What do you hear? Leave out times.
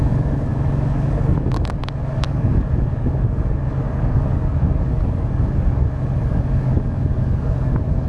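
Honda Deauville 650's V-twin engine running as the motorcycle rides along, with wind and road noise over a front-mounted camera.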